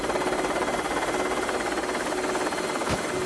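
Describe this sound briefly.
Helicopter cabin noise: steady engine drone with a fast, even rotor flutter.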